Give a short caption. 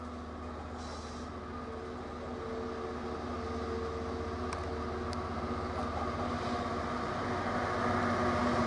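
GB Railfreight Class 66 diesel locomotive with its two-stroke V12 engine running, growing steadily louder as it approaches and passes close by, hauling a container freight train.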